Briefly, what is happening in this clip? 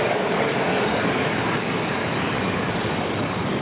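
Jet airliner engines in three clips cut one after another.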